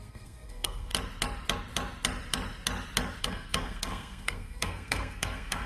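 Hammer blows on an old differential bearing race used as a seal driver, tapping the pinion oil seal into a Honda S2000 differential housing: about twenty sharp strikes at a steady three to four a second, starting about half a second in.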